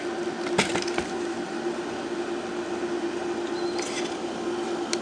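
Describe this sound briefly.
Light metallic clicks and taps, spread out and irregular, from handling a Colt Diamondback .22 revolver with its cylinder swung open, over a steady low hum.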